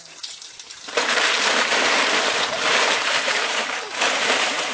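A loud, steady hiss that starts suddenly about a second in and runs for about four seconds.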